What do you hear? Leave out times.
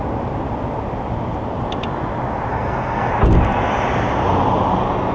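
2003 Porsche 996 Carrera's 3.6-litre flat-six with "Gundo-Hack" mufflers, idling.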